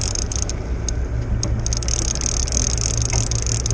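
Conventional fishing reel cranked steadily against a hooked fish, its gears giving a fast ticking rattle, over the steady low hum of the boat's engine.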